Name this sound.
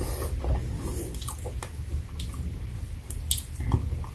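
chewing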